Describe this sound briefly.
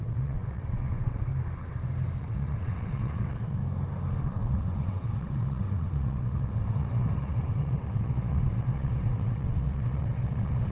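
Versatile 500 DT tracked tractor's diesel engine working steadily under load as it pulls a cultivator, growing gradually louder as it approaches.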